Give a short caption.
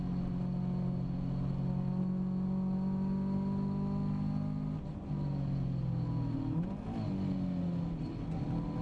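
Ginetta G40 race car's 1.8-litre four-cylinder engine heard from inside the cockpit at racing revs.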